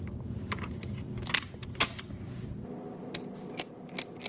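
Plastic flip-down character tiles of a Guess Who? game board being knocked down one after another: a string of about eight sharp clicks, the two loudest about a second and a half and two seconds in, and several more quickly near the end.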